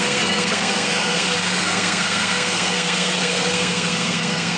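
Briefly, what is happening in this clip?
Fire truck's diesel engine idling steadily, a continuous drone with a steady hum.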